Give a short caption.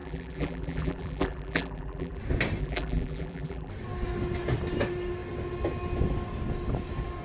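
A moving passenger train heard from its open doorway: a steady rumble of wheels on rails with irregular sharp clicks.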